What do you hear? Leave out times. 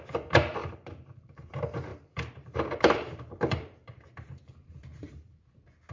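Screwdriver working a Torx screw into a refrigerator's plastic fan cover: irregular clicks, knocks and scrapes of the tool against the plastic.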